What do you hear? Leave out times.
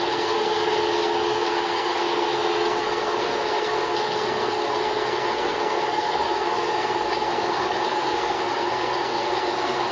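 Small-gauge home-movie film projector running.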